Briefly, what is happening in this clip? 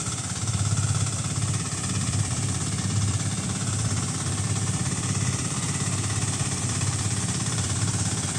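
Tracked orchard air-blast sprayer at work: its 192-type single-cylinder diesel engine running steadily, with the steady rush of air from the 600 mm fan blowing out spray mist.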